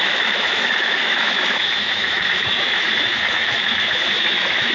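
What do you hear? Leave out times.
Steady night chorus of calling frogs over trickling floodwater.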